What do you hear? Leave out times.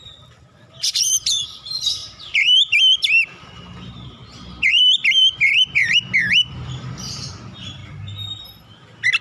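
Oriental magpie-robin (kacer) singing.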